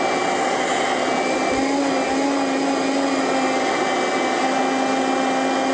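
12-volt car vacuum cleaner motor, rigged as a blower blowing air out through a cardboard tube, running at full speed with a steady whine and rush of air; a lower hum joins about one and a half seconds in.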